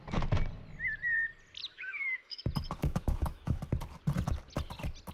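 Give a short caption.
Iberian ibex hooves clicking and knocking on stones as the animals walk over rocky ground, in two runs of quick, irregular steps.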